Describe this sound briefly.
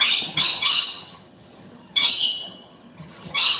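Dusky lory squawking: harsh, screechy calls in about six short bouts, some made of two or three calls in quick succession.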